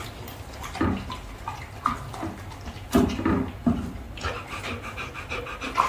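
Rottweilers panting, regular and quick from about halfway through, with a few short wet smacks and clicks of a dog chewing a piece of honeydew melon in the first half.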